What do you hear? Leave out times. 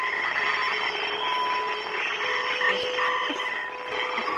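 Radio static.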